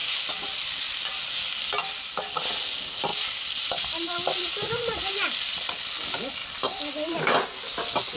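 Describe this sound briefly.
Food sizzling and frying in a wok, with a utensil repeatedly knocking and scraping against the pan as it is stirred.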